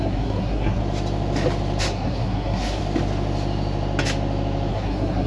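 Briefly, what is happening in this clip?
Excavator's diesel engine running steadily, with short sharp clicks and knocks now and then.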